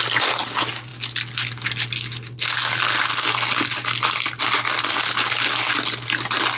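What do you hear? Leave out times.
Clear plastic wrapping crinkling and rustling as a rolled diamond painting canvas in its plastic sleeve is handled and unrolled.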